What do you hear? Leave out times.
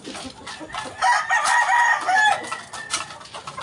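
Caged Boston Roundhead gamecocks crowing.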